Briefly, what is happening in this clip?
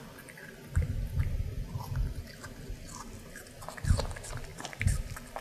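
A Maltese dog biting and chewing a piece of apple: irregular crisp crunches with a few heavier bites.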